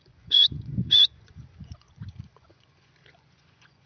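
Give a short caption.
Grey francolin calling.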